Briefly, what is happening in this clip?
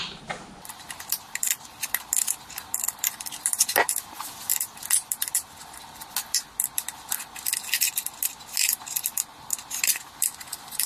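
Quick small metallic clicks and ticks of an L-shaped Torx key turning screws out of a plastic rear-view mirror housing, with light handling of the plastic.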